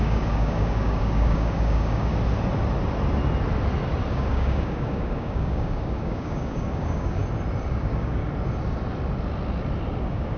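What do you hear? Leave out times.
City traffic ambience.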